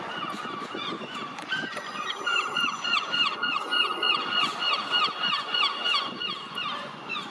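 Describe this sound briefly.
Wheel squeal from a Class 158 diesel multiple unit taking a curve as it pulls out of the station.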